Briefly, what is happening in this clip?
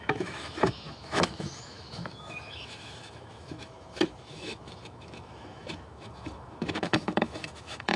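Cedar boards knocking and clicking against each other and the table frame as they are set into place by hand.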